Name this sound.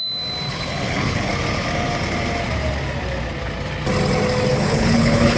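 tractor engine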